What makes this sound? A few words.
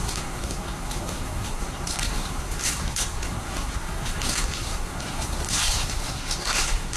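foil wrapper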